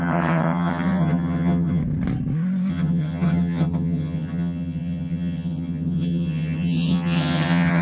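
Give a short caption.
Rally car engine revving hard through a stage section, its note rising and dropping again and again with throttle lifts and gear changes.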